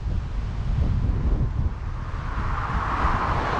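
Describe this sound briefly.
Wind buffeting the microphone of a camera on a moving bicycle, a steady low rumble throughout.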